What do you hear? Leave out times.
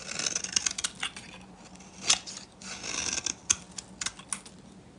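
Snap-off utility knife blade shaving thin curls off an old bar of soap.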